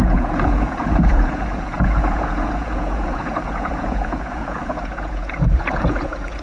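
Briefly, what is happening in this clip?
River water rushing and splashing close to a GoPro mounted low on a plastic kayak, with irregular knocks and bumps against the hull.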